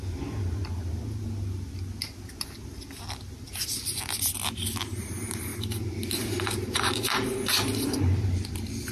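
Scattered small clicks and light scrapes of hard plastic model-kit parts being handled and pressed together by hand, over a steady low hum.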